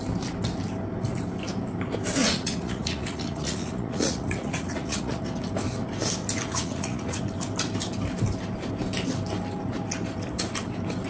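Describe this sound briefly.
Eating by hand: fingers squishing and mixing rice with chicken curry gravy on stainless-steel plates, with chewing and many small wet clicks and scrapes. A few louder clicks stand out, and a faint steady hum runs underneath.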